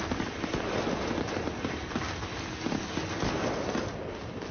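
Fireworks going off inside a house: a dense, rapid crackle of sharp pops and bangs that thins out and grows quieter about four seconds in.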